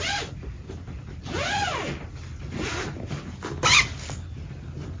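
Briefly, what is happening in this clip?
Zipper on a grey nonwoven fabric storage bag being pulled open in several strokes.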